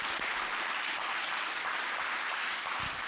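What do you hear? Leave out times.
Church congregation applauding, a dense patter of hand claps with a few sharper individual claps standing out.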